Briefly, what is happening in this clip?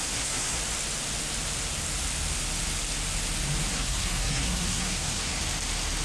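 Heavy rain falling steadily and pouring off the edge of a concrete overhang, a continuous hiss with a low rumble underneath.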